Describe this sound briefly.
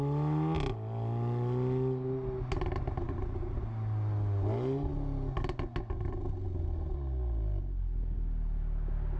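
Exhaust of an Audi S3 8V facelift's turbocharged 2.0-litre four-cylinder with the resonators deleted, heard right at the rear bumper. The revs climb under acceleration and fall sharply at each gear change, over and over.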